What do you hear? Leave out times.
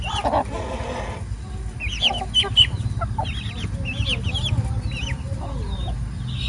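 Muscovy ducklings peeping: runs of short, high-pitched peeps repeated rapidly, with a few brief pauses.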